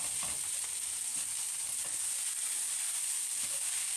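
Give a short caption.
Fried rice sizzling steadily in a stainless steel wok, with irregular scrapes and taps of a spatula stirring and turning it.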